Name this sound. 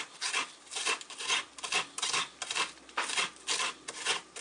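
knife chopping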